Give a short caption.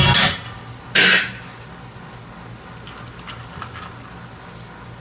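Cookware clatter as rice is added to a cast iron skillet.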